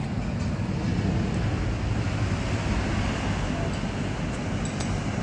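Steady rush of heavy storm surf breaking on the beach ahead of an approaching hurricane, mixed with wind buffeting the microphone.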